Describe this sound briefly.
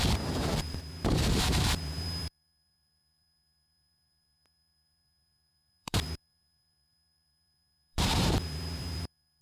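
Headset intercom feed in a Cessna 172S, silent between abrupt, clipped bursts of engine and wind noise as the microphone's voice-activated squelch opens and shuts.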